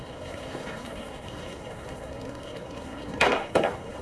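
Chicken curry simmering in a nonstick pan: a soft, steady sizzle with small pops. About three and a half seconds in come two sharp, ringing clinks close together as the pan's glass lid is handled.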